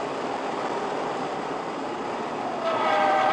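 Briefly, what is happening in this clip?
Car engine running under load, heard from inside the cabin.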